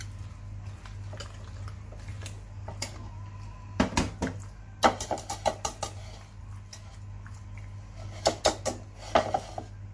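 A metal whisk clinking and scraping against a terracotta bowl as penne is mixed into a thick white sauce. The clinks come in quick clusters, with the loudest ones in the middle of the stretch.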